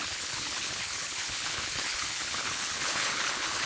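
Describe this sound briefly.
Handheld steam car-wash gun hissing steadily as a jet of steam is sprayed onto a car's body panels.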